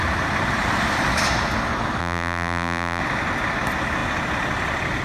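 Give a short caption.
Fire engine's diesel engine running as the rig pulls out of the station, a steady rumble under traffic noise, with a few short hissing bursts and brief sharp sounds along the way.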